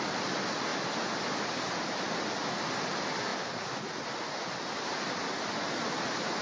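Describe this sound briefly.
Steady rush of a waterfall's falling water.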